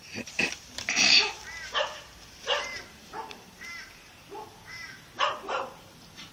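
Small dog giving a string of short, high yips and barks, about one or two a second, the loudest near one and a half seconds in.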